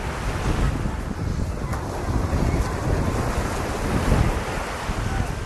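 Wind buffeting the microphone in uneven gusts, over the steady wash of small waves breaking on the shore.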